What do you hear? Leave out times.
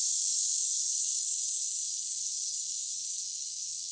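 Male lyric cicada (Neotibicen lyricen) singing one long, high-pitched buzz that does not pulsate.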